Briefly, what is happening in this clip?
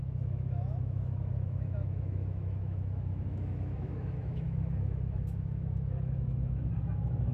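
A car engine idling, a steady low drone that swells a little.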